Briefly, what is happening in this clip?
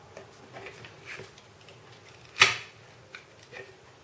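Plastic pry tool scraping and clicking against an iPhone 5S as its glued-in battery is levered out of the case.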